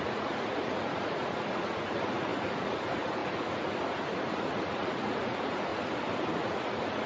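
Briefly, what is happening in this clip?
Small waterfall cascading over boulders into a shallow pool, a steady, unbroken rush of falling and splashing water.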